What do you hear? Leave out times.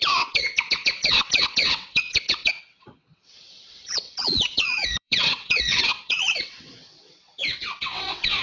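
Otters calling: rapid strings of high-pitched chirps and squeaks in bursts, broken by a couple of short pauses.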